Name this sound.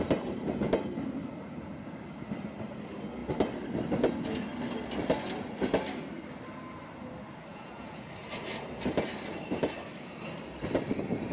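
train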